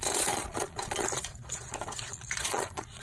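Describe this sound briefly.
Plastic zip-top bags crinkling and rustling as hands rummage through loose costume jewelry, with a few sharp clicks of metal pieces knocking together.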